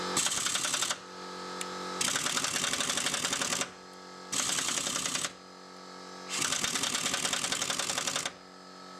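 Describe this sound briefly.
Impact wrench (rattle gun) hammering on a seized, rusted VW Beetle rear axle nut without turning it.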